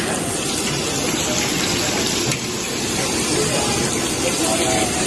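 Paneer pakoras deep-frying in a large wok of hot oil, sizzling with a steady, loud hiss.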